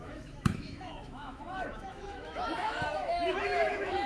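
A sharp slap of a hand striking a volleyball a little over half a second in. Then several players and spectators shout and call out over each other, getting louder in the second half.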